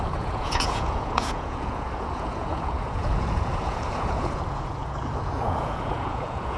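Shallow river water lapping and trickling over a flat rock shelf in a steady wash, with two brief sharp sounds about half a second in.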